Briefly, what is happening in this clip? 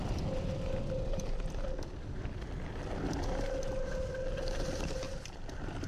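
Loud, steady wind buffeting and rumble from a mountain bike riding a downhill trail.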